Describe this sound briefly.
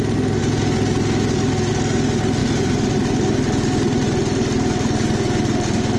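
Kohler K241 10 hp single-cylinder engine of a 1972 Gravely Commercial 10A running steadily under load, driving the front-mounted snow blower as it throws snow.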